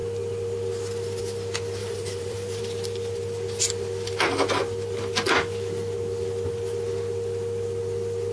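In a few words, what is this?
disc sander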